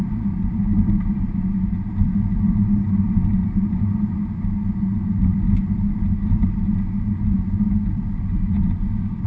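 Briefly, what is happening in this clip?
Car driving at a steady, low speed, heard from inside the cabin: a continuous low rumble of engine and tyre noise.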